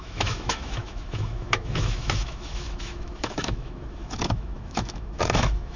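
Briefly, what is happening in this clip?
Metal hog rings being pried and snapped out of a truck seat's cover with a hand tool: a run of sharp, uneven clicks and scrapes, about eight of them, the last one longer, over a faint steady hum.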